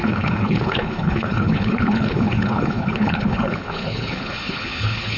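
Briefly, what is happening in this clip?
A scuba diver breathing through a regulator underwater.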